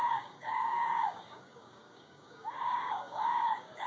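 A child yelling: two long, loud, flat-pitched shouts, a pause, then three more in quick succession.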